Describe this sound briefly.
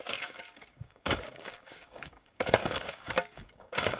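Steel shovel digging into stony, rocky soil.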